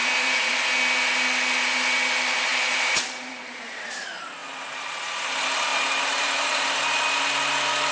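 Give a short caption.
Front-loader garbage truck emptying a dumpster.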